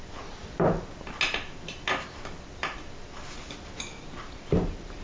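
Light clicks and knocks, several in a row, from hands working upholstery material on a workbench; the loudest knock comes about a second in and another near the end.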